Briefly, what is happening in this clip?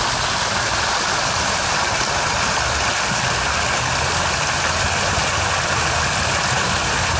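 Artificial garden waterfall: water pouring steadily over stone ledges and splashing into the pool below.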